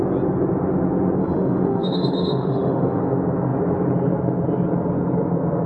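A referee's whistle blown once, a short trilling blast about two seconds in, over steady loud background noise.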